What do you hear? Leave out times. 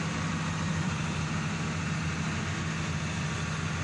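A vehicle's engine running at a steady pitch, heard from inside the vehicle as it drives, over a constant rush of road noise.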